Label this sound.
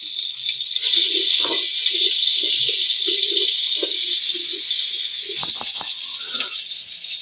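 frying onions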